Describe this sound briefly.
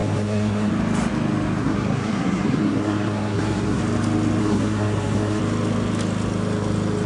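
1973 Ariens snowblower's 7 HP Tecumseh single-cylinder four-stroke engine running steadily.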